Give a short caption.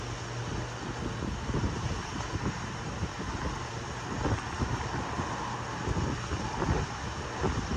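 Gusty wind buffeting the microphone, over a steady rumble.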